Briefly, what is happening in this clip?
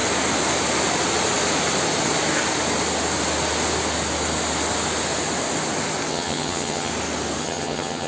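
Steady rushing noise of muddy floodwater running down a town street.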